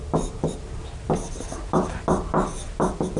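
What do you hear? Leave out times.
Dry-erase marker writing on a whiteboard.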